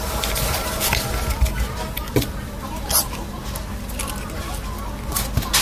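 Scattered clicks and light taps as a mini projector's plastic housing, wire connectors and flat ribbon cable are handled and fitted together. The sharpest click comes a little over half a second in.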